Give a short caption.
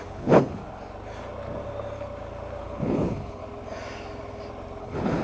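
2014 Can-Am Spyder RT's three-cylinder engine running with a steady hum. Three short noisy puffs break over it.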